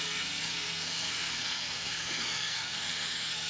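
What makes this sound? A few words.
hole saw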